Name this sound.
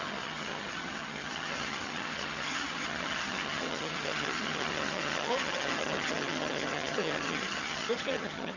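firework fountain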